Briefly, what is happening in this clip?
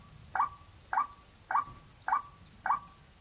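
Looped lure recording of a white-breasted waterhen (wak-wak) call, played to draw the birds in.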